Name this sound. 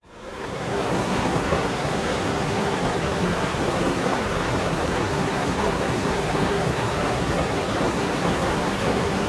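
waterfall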